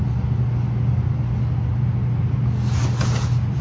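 A steady low hum, with a short rustle of a cardboard box being handled about three seconds in.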